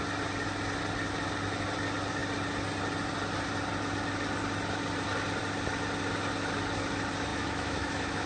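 Aquarium air pump humming steadily as it feeds an air stone bubbling in the tank.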